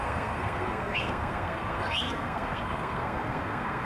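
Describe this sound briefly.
Steady outdoor background noise with low rumble.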